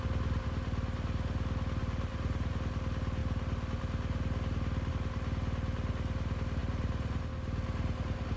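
Motorcycle engine running at steady, even revs, a rapid low firing pulse, with a faint steady hum alongside.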